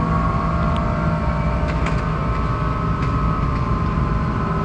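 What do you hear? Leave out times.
Acer AGS-1224AHD hydraulic surface grinder running under power, with a steady machine hum that has a low drone and higher whining tones.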